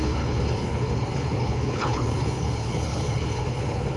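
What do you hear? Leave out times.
Kobelco hydraulic excavator's diesel engine running steadily as it digs soil, a low rumble throughout.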